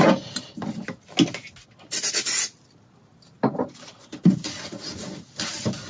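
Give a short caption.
Plastic organizer bins and toiletry bottles being lifted out of a bathroom cabinet and set down, with irregular knocks and clatters.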